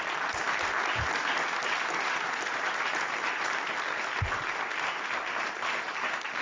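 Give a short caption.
Audience applauding at the close of a talk.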